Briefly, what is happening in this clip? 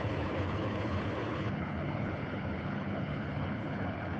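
Inland tanker barge passing close by: its engine drones steadily, growing stronger as the stern comes past, over a constant rushing of water along the hull.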